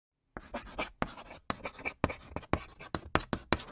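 Chalk writing on a blackboard: a quick, irregular run of short scratching strokes, about four or five a second, starting about half a second in.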